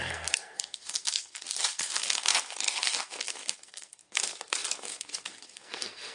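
Plastic trading-card pack wrapper being torn open and crinkled by hand, a dense run of crackling with a short pause partway through before more crinkling as the cards are pulled out.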